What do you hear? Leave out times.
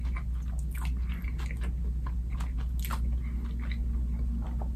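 A person biting into and chewing a KFC spicy crispy fried chicken sandwich.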